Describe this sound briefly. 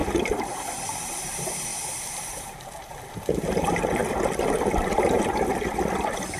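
Scuba diver breathing through a regulator.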